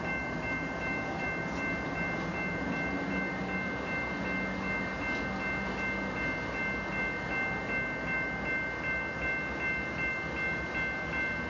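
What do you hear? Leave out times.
Freight train rolling past, its tank cars' wheels clicking rhythmically over the rail joints.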